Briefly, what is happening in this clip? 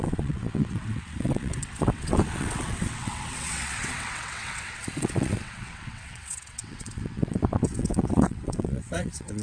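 Dry birch bark strips crackling and rustling as they are threaded and woven by hand.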